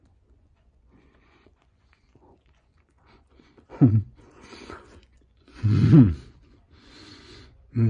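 A man chewing a mouthful of ghost-pepper-mustard chicken cheesesteak. About three and a half, five and a half and seven and a half seconds in he makes three short wordless vocal sounds that fall in pitch, the middle one loudest, with heavy breaths between them. He is reacting to the sandwich's heat.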